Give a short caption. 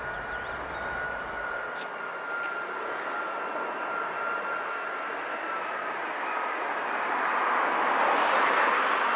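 Boeing 757 jet airliner on final approach with its gear down, its engines giving a steady whine at several pitches that slowly fall over a rushing noise. The sound grows louder as the aircraft nears and passes.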